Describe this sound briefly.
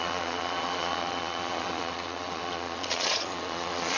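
Passenger train coaches rolling past a station platform as the train pulls out: a steady rumble and rattle of wheels and bodies.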